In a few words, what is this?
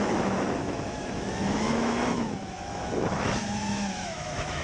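quadcopter drone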